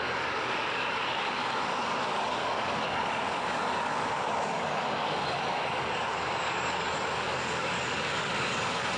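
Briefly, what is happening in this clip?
Jet engines of a UPS Airbus A300-600 freighter, General Electric CF6-80C2 turbofans, running steadily as the aircraft taxis and turns to line up on the runway.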